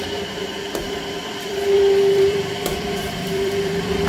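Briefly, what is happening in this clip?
Electric potter's wheel motor humming steadily while clay diyas are thrown, with scattered faint clicks.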